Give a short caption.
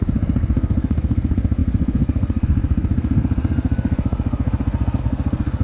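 CF Moto 520S ATV's single-cylinder four-stroke engine running steadily while riding.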